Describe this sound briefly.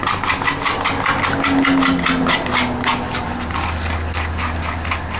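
A spoon scraping out the bottom of a small gravy cup in quick, irregular strokes.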